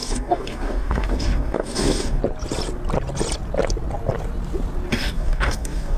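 Close-miked mouth sounds of sucking and slurping soft jelly from a small bird-shaped plastic container: irregular wet smacks, clicks and gulps.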